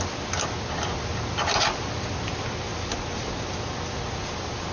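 Small metal clicks from a T-handle tap wrench and tap being handled at a bench vise: one sharp click about half a second in, a short clatter of clicks just before two seconds, then a few faint ticks.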